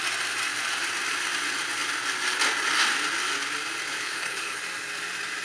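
Lionel #3360 Burro Crane's small electric motor and gearing running with a steady gear whir. About two and a half seconds in there is a sharp click, followed by a brief rising whine.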